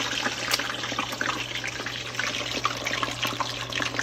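Raw chicken wings deep-frying in a pot of canola oil heated to around 400°F: a dense, steady sizzle thick with small crackling pops, as the water in the wings hits the hot oil.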